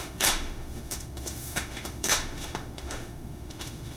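Hands handling a stack of trading cards on a table: a few sharp clicks and taps, the loudest about half a second in and another a little after two seconds, with fainter ticks between.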